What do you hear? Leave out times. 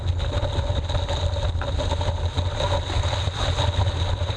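Wind buffeting an action camera's microphone while riding a mountain bike, a steady low rumble with scattered clicks and rattles from the bike and tyres on rough ground.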